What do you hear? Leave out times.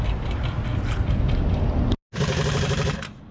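Pneumatic impact wrench tightening the lug nuts on a truck wheel, in a series of short bursts with quiet gaps between them, its air motor whining up or down in pitch at several of them.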